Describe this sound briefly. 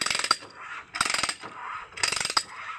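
Hand ratchet pipe-threading die cutting a thread into a 2-inch uPVC pipe.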